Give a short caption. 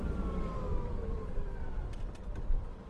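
Forklift running close by, its engine a steady low rumble.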